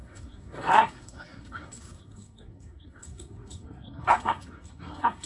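Airedale Terrier barking: one bark about half a second in, then a quick pair of barks near the end and one more shortly after.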